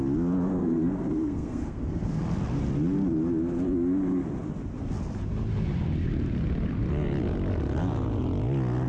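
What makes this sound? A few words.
dirt bike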